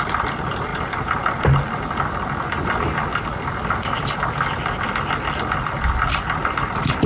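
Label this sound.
lock cylinder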